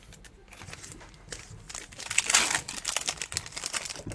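Foil trading-card pack wrapper being torn open and crinkled by hand, loudest about two and a half seconds in, with small clicks as the cards are handled.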